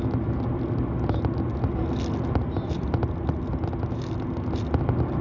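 Steady low drone of a car heard from inside the cabin, with scattered short crinkles and clicks from a plastic bag being handled close to the microphone.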